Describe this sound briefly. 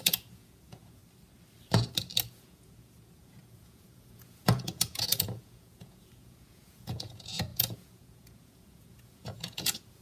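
Rubber bands being stretched and slipped onto the clear plastic pegs of a Rainbow Loom, fingers knocking against the pegs.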